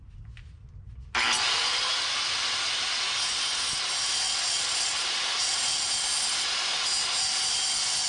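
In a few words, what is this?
power tool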